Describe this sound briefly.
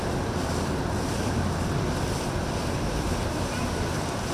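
Motor yacht's engines running with steady water wash, and wind buffeting the microphone.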